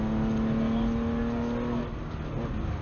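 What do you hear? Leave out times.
Race car engine heard from inside the cockpit, held at high revs.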